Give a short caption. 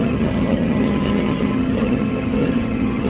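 Suzuki S1600 rally car's four-cylinder engine heard from inside the cabin, running hard at high, near-steady revs with short lifts and blips.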